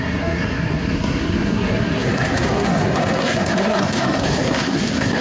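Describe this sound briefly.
A road vehicle passing close by over a steady street noise.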